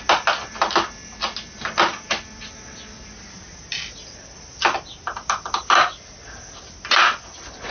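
Scattered small clicks, taps and clatters of a screwdriver, screws and the plastic bottom cover while a laptop is being taken apart by hand, with one louder clack about six and a half seconds in.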